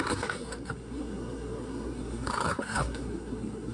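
A fidget spinner scraping and sawing at the rim of a foam cup, giving short bursts of squeaky, crunchy rubbing. One burst comes at the start and another about two and a half to three seconds in, over a low steady hum.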